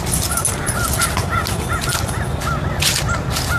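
A bird calling repeatedly outdoors, short arched notes about two or three a second, faint, with scattered light crackles.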